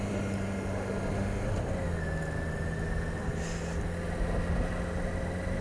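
Motorcycle engine running steadily while riding at town speed, heard from a helmet camera; its note drops slightly about one and a half seconds in.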